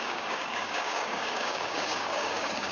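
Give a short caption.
Hornby OO gauge model of a GWR Dean Single steam locomotive running on the track with its coaches.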